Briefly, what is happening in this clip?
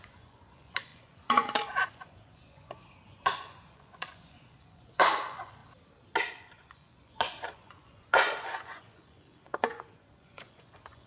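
Water pouring and splashing as a raw whole chicken is washed.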